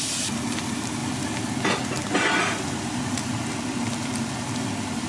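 Chopped halloumi cheese sizzling in a hot frying pan: a burst of sizzling as the diced cheese is tipped in, then steady frying with two brief flare-ups about one and a half and two seconds in.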